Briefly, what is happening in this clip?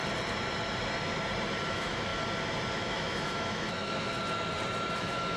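Engine noise inside a coast guard patrol aircraft's cabin: a steady, even drone with a thin constant whine above it.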